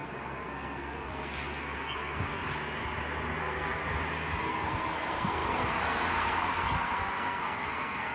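Distant engine drone with a low steady hum, swelling to its loudest about two thirds of the way through and then easing off, like something passing.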